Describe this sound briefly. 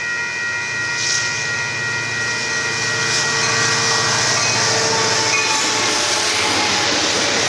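A railroad grade-crossing bell rings steadily over the growing rumble of approaching Union Pacific diesel locomotives.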